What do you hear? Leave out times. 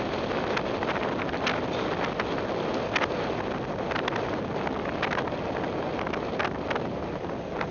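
Wind rushing over the microphone of a camera mounted on a moving scooter.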